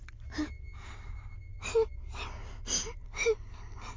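A person's voice giving about four short breathy gasps, over a low steady hum.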